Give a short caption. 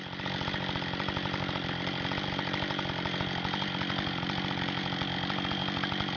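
Two-stroke chainsaw idling steadily.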